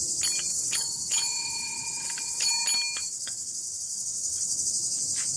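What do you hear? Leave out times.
A steady, high insect chorus.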